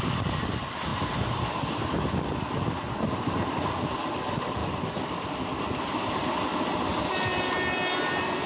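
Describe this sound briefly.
Indian passenger train running at speed, heard from an open doorway: a steady rush of wheels on rail, with clickety-clack and wind noise.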